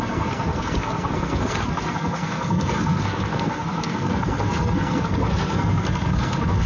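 Sterndrive boat engine running steadily with the throttle raised through a 1996 Volvo Penta SX drive, its exhaust churning and bubbling out into the water at the drive. The mechanic thinks the exhaust sound may be a leaking exhaust bellows.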